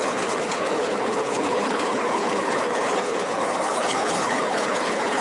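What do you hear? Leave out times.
Miniature railway passenger cars running along the track behind a small steam locomotive: the steady running noise of wheels on the rails.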